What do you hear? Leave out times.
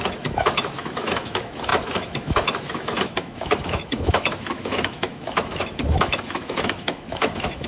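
Automatic disposable medical mask production line running: a dense, fast clatter of mechanical clicks and knocks, with an occasional heavier thump.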